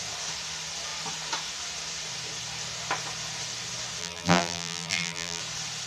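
Diced hot dog, ground meat and vegetables frying in a pan with a steady low sizzle. A few sharp clicks and knocks come over it, the loudest about four and a half seconds in.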